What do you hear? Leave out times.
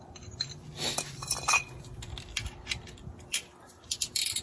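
Scattered metal clicks and clinks of a drain plug and hand tools being handled under a car, irregular rather than a steady ratchet rhythm.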